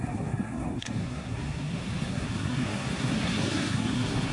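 Diesel locomotive engine rumbling, joined by passing motorcycle engines that grow louder near the end. A single click about a second in.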